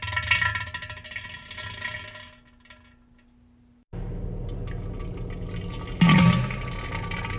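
Wet, bubbly farts of diarrhea: a long spluttering burst that trails off over about two and a half seconds, then after a short gap a second, shorter burst over a steady background noise.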